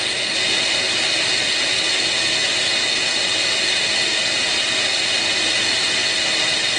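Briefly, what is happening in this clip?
Hardinge T42 CNC lathe running with a steady high-pitched whine.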